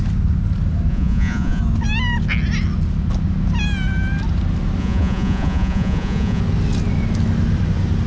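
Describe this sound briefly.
Hungry stray cats meowing as they follow along.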